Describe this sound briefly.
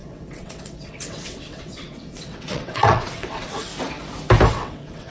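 Squeeze-handle metal scoop scraping brownie batter in a plastic mixing bowl and knocking against the bowl and a silicone muffin mold. A few separate knocks and clicks.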